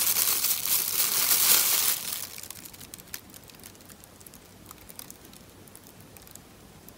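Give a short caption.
Crinkling and rustling of plastic fly-tying material packets being handled. Sharp crackles come first.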